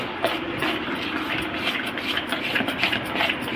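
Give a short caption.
A spoon stirring thick rice and urad dal batter in a steel bowl, a steady run of irregular clicks and scrapes against the bowl's sides.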